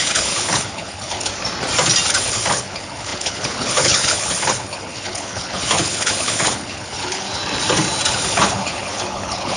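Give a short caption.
Rotary pouch packing machine running.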